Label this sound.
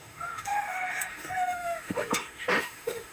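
rooster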